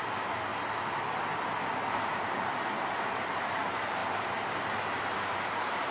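Steady engine and road noise from a Ford Super Duty ambulance creeping forward out of a fire station bay, an even hiss with a faint low hum and no siren.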